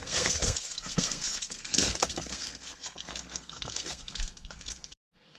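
Reflective foil bubble insulation crinkling and rustling as it is handled and pressed into place by hand, with many small crackles. It cuts off suddenly about four and a half seconds in.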